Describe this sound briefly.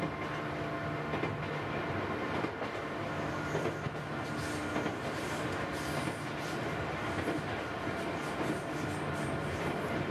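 JR West 117 series 100-subseries electric train running, heard from inside the car: a steady rumble with the traction motors' hum and several steady tones, and wheels clicking over rail joints.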